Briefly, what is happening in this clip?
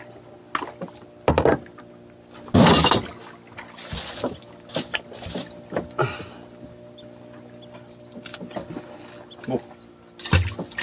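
Thumps, knocks and water splashes from handling a freshly caught baby tuna and fishing line in a small open boat. Under them an outboard motor hums steadily at idle.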